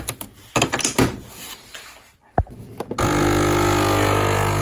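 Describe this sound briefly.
Capsule coffee machine being handled with a few clicks and knocks.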